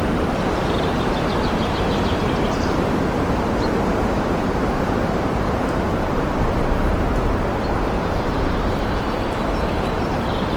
Morasko Nature Reserve, forest clearing - april pressure
forest clearing submerged in the sound of strong wind whirring in the trees. withered leaves being blown around by the stronger gusts. some unsettling creaks nearby, thought it's a wild boar for a second.
Morasko Meteorite Nature Reserve project
Suchy Las, Poland, 13 April 2015